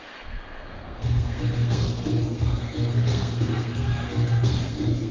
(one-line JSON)
{"title": "都歷, Chenggong Township - Aboriginal small village", "date": "2014-09-06 16:15:00", "description": "Aboriginal small village, Residents Activity Center, The weather is very hot", "latitude": "23.03", "longitude": "121.33", "altitude": "29", "timezone": "Asia/Taipei"}